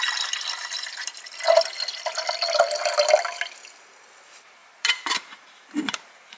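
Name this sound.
water pouring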